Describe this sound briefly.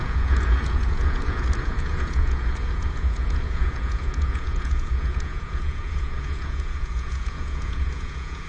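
Riding noise of a motorcycle on a wet road in light rain: wind buffeting the microphone in a steady, flickering low rumble over an even hiss of road and traffic.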